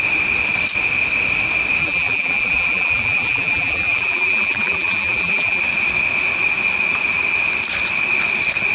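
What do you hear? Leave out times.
Night insects in the forest.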